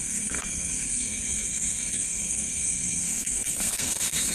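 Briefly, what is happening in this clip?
Steady, high-pitched chorus of night insects with an even pulsing, a fainter lower steady tone beneath it, and a handful of short sharp clicks scattered through.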